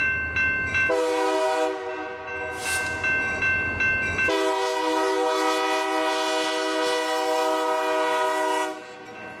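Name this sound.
train horn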